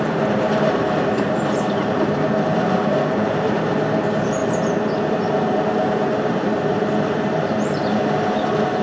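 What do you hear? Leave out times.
Southeastern Electrostar electric multiple unit running through a station: a steady hum of traction equipment and wheels on rail.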